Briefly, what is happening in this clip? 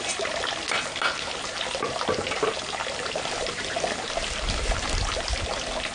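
Water trickling and pouring steadily.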